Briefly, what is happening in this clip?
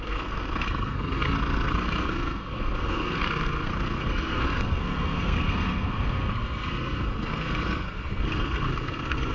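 Dirt bike engine revving up and down as the bike rides a rough trail, with wind rumble on the microphone. There are occasional knocks and rattles as the bike goes over bumps and ruts.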